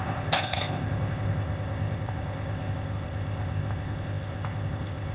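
Steady low mechanical hum, with one short metallic clink about half a second in; the sound cuts off abruptly just before the end.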